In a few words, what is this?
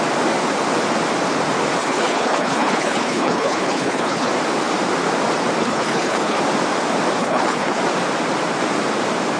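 river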